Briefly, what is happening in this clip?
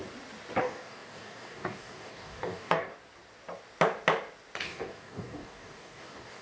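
Pneumatic brad nailer firing F-type brad nails into the plywood joints of a small speaker box: a series of sharp, unevenly spaced shots, with wooden knocks as the box is handled.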